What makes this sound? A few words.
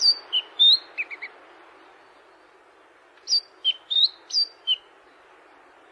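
songbird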